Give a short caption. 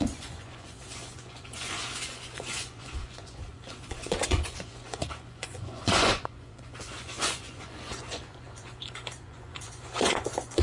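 A Sphynx kitten playing with a wand toy's fabric string on foam floor mats: scattered soft knocks, scuffs and rustles.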